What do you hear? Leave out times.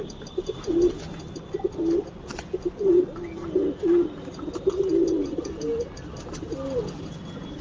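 Domestic pigeons cooing over and over, several birds overlapping in low, rolling coos, with a few sharp clicks among them.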